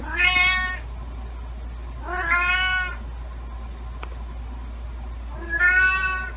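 Domestic cat meowing three times, each meow about a second long, over a steady low hum.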